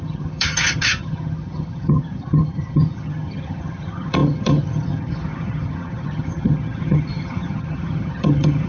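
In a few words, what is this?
rubber mallet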